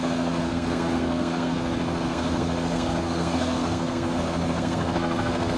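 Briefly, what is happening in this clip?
Aircraft engines at an airfield.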